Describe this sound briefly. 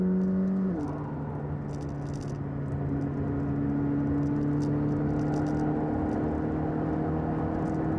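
McLaren 600LT's twin-turbo V8 heard from inside the cabin while driving.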